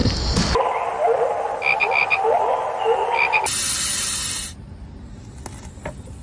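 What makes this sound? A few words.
frog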